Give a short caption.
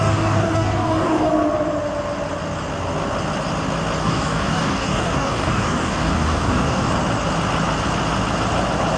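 The 2004 Ford F650's International VT365 6.0 L V8 turbo diesel idling steadily.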